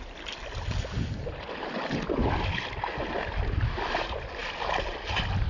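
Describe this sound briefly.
Shallow river water splashing and sloshing, with scattered knocks, as an angler reels in a hooked fish.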